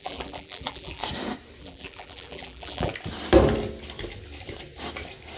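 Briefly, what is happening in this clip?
A boxer dog eating egg off a plate on the floor: steady, irregular chewing, smacking and licking, with the plate knocking and sliding as she pushes it with her muzzle.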